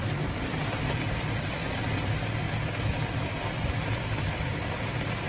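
A pot of chicken-feet adobo simmering on the stove: a steady, low bubbling hiss with a faint hum underneath.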